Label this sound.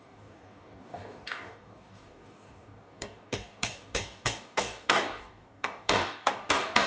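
cordless drill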